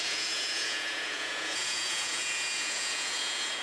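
Plunge-cut track saw running along its guide rail, trimming a new splinter guard strip flush with the blade: a loud, steady motor whine with cutting noise. The pitch falls near the end as the blade spins down.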